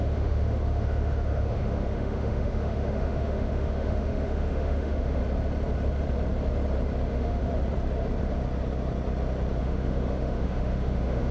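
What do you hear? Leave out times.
BMW R1200GS Adventure's boxer-twin engine under way: it accelerates with rising pitch and a couple of brief dips at gear changes.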